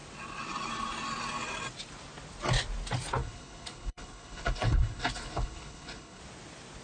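A hand tool scrapes steadily along a leather edge, shaving off thin curls. After that come a handful of sharp clicks and knocks from a benchtop press as it cuts a rounded corner in a leather panel.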